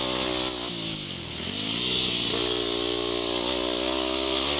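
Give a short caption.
Yamaha WR250 dirt bike's single-cylinder four-stroke engine under way, its pitch rising and falling with the throttle.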